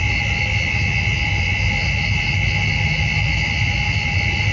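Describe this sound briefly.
Insect chorus: a steady high-pitched drone with a regular pulsing chirp above it.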